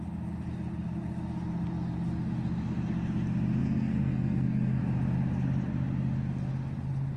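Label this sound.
vehicle engine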